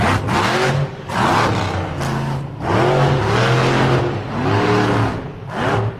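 Losi LMT radio-controlled monster truck's brushless electric motor whining up and down in repeated throttle bursts, the pitch rising and falling with each, along with a rush of noise at each burst.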